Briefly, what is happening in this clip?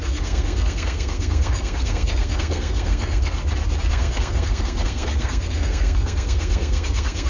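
Fingers vigorously scrubbing shampoo lather into wet hair and scalp: a continuous rubbing and squishing of foam, steady throughout, over a steady low rumble.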